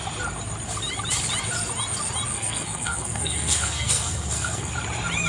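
Open-field ambience of scattered short bird chirps over a steady high-pitched insect drone, with brief rushes of wind noise. Near the end a bird starts a run of quick, evenly repeated notes.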